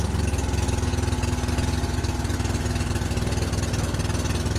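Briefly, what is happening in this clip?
Fishing boat's engine running steadily.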